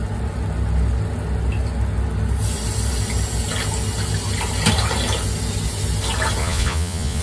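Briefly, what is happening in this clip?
Shrimp in sauce simmering in a pan, with water just added: a steady bubbling hiss over a low rumble.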